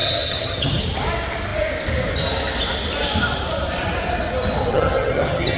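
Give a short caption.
Basketball game sounds on a hardwood gym floor: a ball being dribbled and bouncing, indistinct voices, and a few short high squeaks, all echoing in a large gym.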